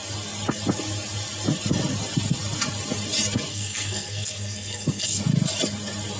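A steel spatula scrapes and clinks irregularly against a stainless-steel kadhai as soaked urad dal is stirred and dry-roasted, over a faint steady sizzle of the dal in a little oil.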